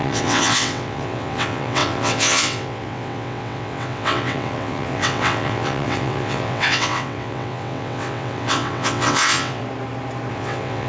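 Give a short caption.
Small aluminum spacers and nuts clinking and clattering as they are set down and fitted onto threaded studs on a metal drill press table.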